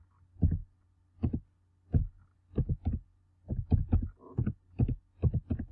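Computer keyboard keystrokes, typed one at a time as the word "multiplication" is entered: slow and spaced at first, then quicker from about two and a half seconds in, each keystroke a dull thud. A faint low hum sits beneath.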